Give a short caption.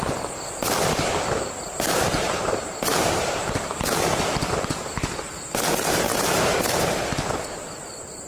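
Multi-shot consumer fireworks cake firing.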